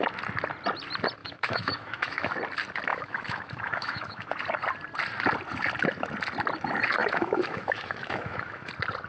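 Footsteps squelching and splashing through wet, waterlogged mud: an irregular run of short wet slaps, one after another with each stride.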